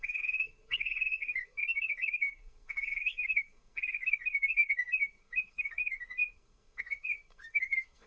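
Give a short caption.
Cockatiel whistling.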